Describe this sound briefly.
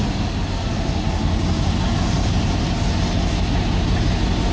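Diesel locomotive hauling passenger carriages past.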